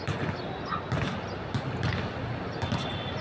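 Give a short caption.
Basketballs bouncing on a hard court, many sharp bounces at irregular intervals, with people talking in the background.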